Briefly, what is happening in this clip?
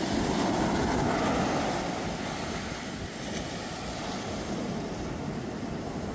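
Small ocean waves breaking close by and washing up over the sand, the surf swelling and fading several times as each wave comes in and draws back.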